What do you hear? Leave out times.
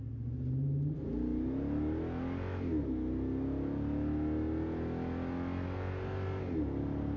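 Toyota Tundra V8 through an SPD true-dual 3-inch straight-through exhaust with X-pipe, accelerating.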